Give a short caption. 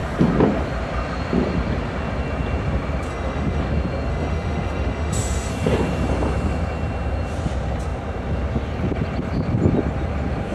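Diesel locomotives running as they move slowly through a rail yard, with a low engine rumble and a few knocks.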